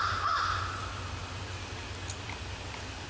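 A crow cawing four times in quick succession, the calls ending about half a second in.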